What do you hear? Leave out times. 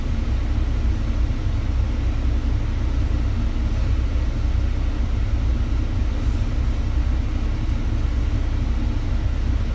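Double-decker bus engine idling with a steady low rumble, heard from the upper deck.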